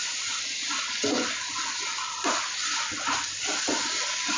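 Wheat-flour halwa of ghee, water and sugar sizzling softly in a non-stick kadai as a spatula stirs it, with a few faint scrapes of the spatula against the pan.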